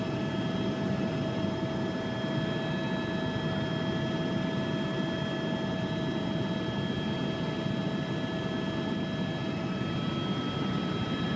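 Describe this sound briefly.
Helicopter in flight: a steady, loud rotor and engine rumble with several high, steady whining tones over it.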